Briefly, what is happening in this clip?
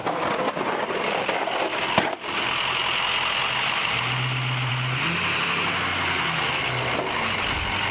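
Pickup plow trucks working a snowy parking lot: a steady noisy rush of engine and plow blade pushing snow.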